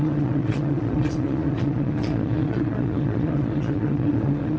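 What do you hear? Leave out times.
A steady, unchanging engine drone, with a few faint clicks over it.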